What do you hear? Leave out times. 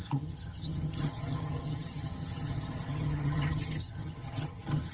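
Kitchen sink pull-out sprayer running, its spray splashing steadily into a soapy stainless steel basin.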